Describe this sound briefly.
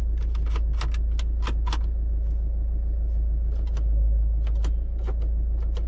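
The Citroën Berlingo's 1.9 turbo-diesel idles steadily under a series of clicks and knocks as hands work the interior plastics, seat and handbrake.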